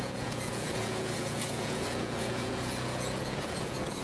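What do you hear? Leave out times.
Arctic Cat Wildcat 1000 side-by-side's V-twin engine running at a steady pace while driving along a dirt trail, heard from inside the open cockpit. A constant rush of wind and trail noise runs under the engine hum.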